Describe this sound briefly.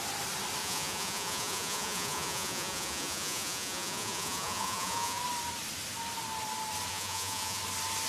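Ambient sound-design backing track.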